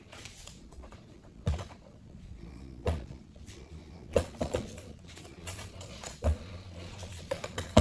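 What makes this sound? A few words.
knocks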